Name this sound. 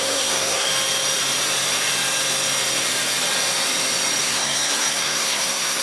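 chainsaw mill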